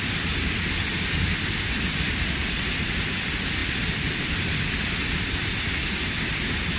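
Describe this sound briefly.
Steady rushing hiss of stream water flowing.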